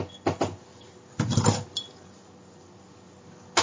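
Copper wire clinking faintly against a small glass jar as it is lifted out of the patina solution: a few light clicks, a short louder clatter about one and a half seconds in, and one last click near the end.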